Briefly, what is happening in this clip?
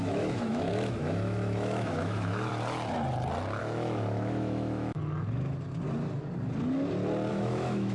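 Trophy Truck Spec desert race trucks' V8 engines revving hard as they accelerate past, one truck after another, the pitch climbing and dropping with each gear and pass. The sound breaks off abruptly a few times where one pass cuts to the next.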